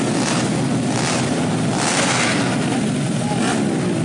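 Several tuned 125cc four-stroke underbone race motorcycles running together on the starting grid: a dense, steady engine drone with revs rising and falling every second or so as riders blip their throttles.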